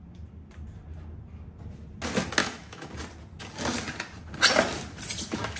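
Polystyrene foam packaging being handled and pulled apart inside a cardboard box: faint small ticks, then from about two seconds in a run of loud, irregular scraping and rustling.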